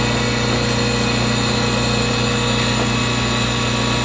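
Surface grinder running with a steady hum as its wheel works a pass across hardened steel parallels made from old hand files.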